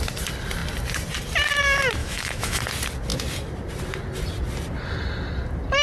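Tabby cat meowing twice: a shorter meow about one and a half seconds in, then a louder, longer one near the end. Each call drops in pitch as it ends.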